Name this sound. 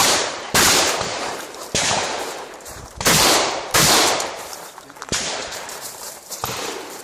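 shotgun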